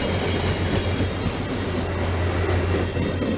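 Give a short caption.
VIA Rail passenger train passing close at speed: a loud steady rush of coaches and wheels on the rails, with some clacking over the rail joints.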